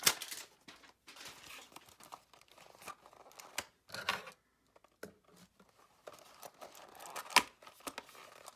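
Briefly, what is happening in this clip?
Cardboard hanger box of trading cards being torn open by hand, with tearing and crinkling of the packaging.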